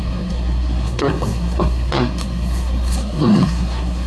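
A few sharp taps and knocks, like fingers on a laptop's keys and touchpad, over a steady low hum; a short falling tone sounds about three and a half seconds in.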